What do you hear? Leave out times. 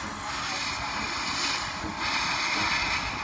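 Steam locomotive moving off with its cylinder cocks open, hissing steam in repeated surges.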